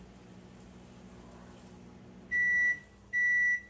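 Microwave oven running with a low hum that cuts off about two and a half seconds in, followed by two long, high-pitched beeps signalling that the heating cycle has finished.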